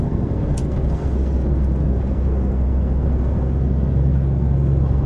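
Diesel engine of a 44-tonne articulated lorry running at a steady cruise with tyre and road noise, heard from inside the cab. The low engine hum grows stronger about four seconds in.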